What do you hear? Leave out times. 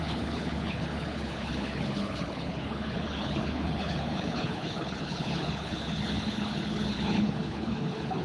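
JCB crawler excavator's diesel engine running steadily under load as it digs and swings, with scattered knocks and scrapes from the bucket working sand.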